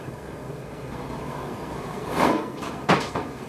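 Handling noises over a steady hiss: a brief rustle a little past halfway, then a single sharp click.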